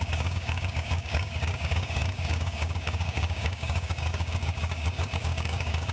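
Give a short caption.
Dragster engine running at a steady low idle as the car rolls slowly, with a constant deep note and no revving.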